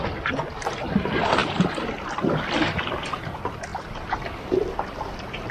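Water lapping and splashing against the hull and bamboo outriggers of a wooden outrigger boat moving through shallow water, in small irregular splashes.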